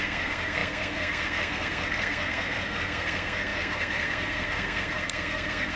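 Ford 7.3 IDI V8 diesel idling steadily at low idle, still cold just after a cold start, heard from inside the truck's cab.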